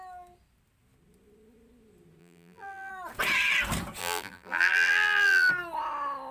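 Two domestic cats fighting. A drawn-out warning yowl and a lower growling yowl come first. About two and a half seconds in it breaks into loud screeching and caterwauling as they grapple, with a thump partway through.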